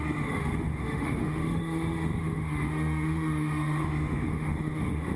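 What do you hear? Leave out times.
Small quadcopter's electric motors and propellers heard through its onboard camera.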